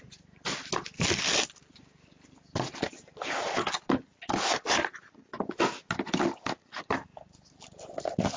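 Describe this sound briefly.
Irregular crinkling and tearing of plastic wrap with sharp knocks and scrapes of cardboard, as sealed Topps Triple Threads football card boxes are unwrapped and set down on a table.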